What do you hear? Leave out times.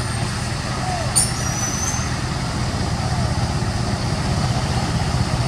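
Steady low engine rumble of a motor vehicle, growing gradually louder.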